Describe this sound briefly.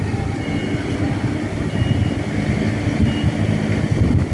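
Busy city street.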